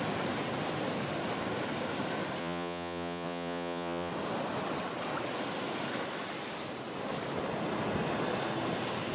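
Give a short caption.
Black Sea surf breaking and washing up over the sand at the water's edge: a steady, continuous rush of water, with a steady high hiss over it.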